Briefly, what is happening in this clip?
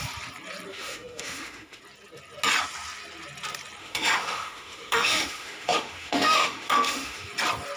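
Metal spatula scraping and knocking against a wok as chopped chilies and tomatoes are stir-fried.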